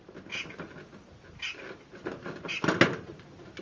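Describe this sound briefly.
Irregular knocks, taps and short scrapes from hand work with building materials.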